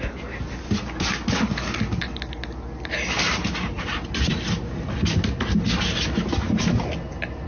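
Kitten scrabbling at a plastic jug: irregular scratching and clicking of claws on plastic, with a few soft knocks.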